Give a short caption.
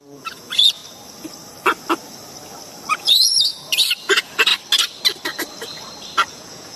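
Baby macaque giving a run of short, sharp, high-pitched squeaks in two bouts, over a steady insect drone.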